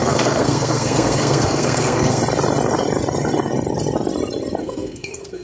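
Motorcycle engine running, with wind rushing over the microphone while riding. About three and a half seconds in, the engine hum and wind die down as the bike slows, leaving scattered clicks and rattles.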